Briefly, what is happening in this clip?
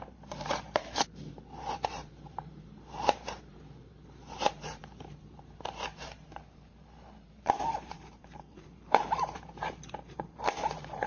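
Kitchen knife cutting carrots and green beans by hand.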